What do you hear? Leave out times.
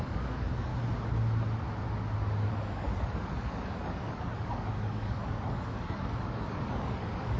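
Steady road traffic noise from cars crossing the Brooklyn Bridge's roadway below the pedestrian walkway.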